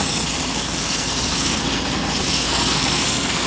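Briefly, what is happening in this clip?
Home-built band sawmill running steadily, its band blade sawing through a teak log.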